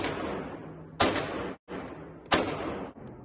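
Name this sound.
gunshot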